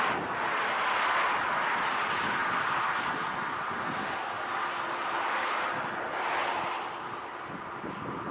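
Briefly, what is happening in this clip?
A road vehicle passing by.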